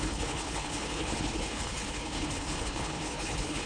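A Ford 6.8-litre V10 in an E450 bus, heard from inside the cabin, running roughly with a fast, regular pulsing. Cylinder 5 has been cut out for a power balance test while cylinders 8 and 9 are already misfiring, so the engine is running worse with number 5 not contributing.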